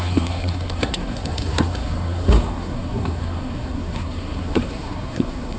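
Eight-inch platform high-heeled boots clicking on concrete in scattered, irregular steps, the loudest about two and a half seconds in, over a steady low rumble that fades about five seconds in.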